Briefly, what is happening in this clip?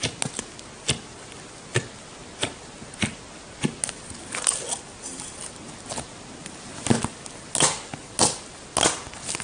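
Thick cookie dough slime being poked, pressed and stretched by fingers, giving sharp sticky clicks and pops.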